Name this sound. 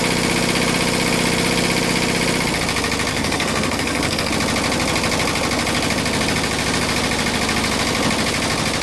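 diesel engine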